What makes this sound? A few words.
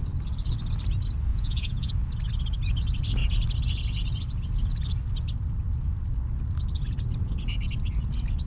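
songbirds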